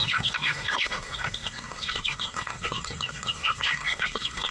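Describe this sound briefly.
A flock of young chickens cheeping and clucking steadily while pecking feed from a plastic trough feeder, with sharp pecking clicks among the calls.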